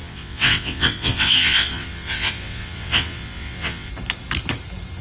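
Half-inch wrench tightening the bolts of a countershaft splitter tool clamped around a motorcycle transmission gear: a string of irregular sharp metal clicks and ticks.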